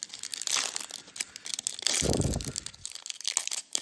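Foil wrapper of a Panini Mosaic basketball card pack crinkling and tearing as it is ripped open by hand. A louder low rumble lasting about half a second comes a little after one and a half seconds in.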